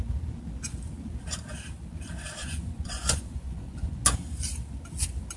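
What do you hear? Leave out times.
A plastic scraper scraping thermal paste residue off the metal heat spreaders of a PS3's chips. It goes in short, irregular strokes with a couple of sharp clicks.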